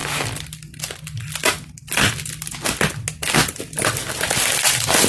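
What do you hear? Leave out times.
Plastic air-column bubble wrap crinkling and rustling as it is pulled and worked off a boxed item, in irregular handfuls with several louder crackles.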